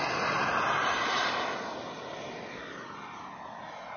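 A radio-controlled model of the Aermacchi MB-339 jet trainer taking off under full power, its jet rush swelling to its loudest about a second in as it passes, then dropping in pitch and fading as it climbs away.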